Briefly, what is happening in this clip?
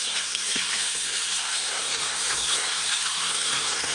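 Cross-country skis gliding and scraping along groomed snow tracks: a steady hiss.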